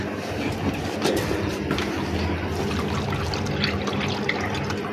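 Water poured from a plastic bowl onto potting soil in a planter: a steady splashing pour into freshly repotted earth.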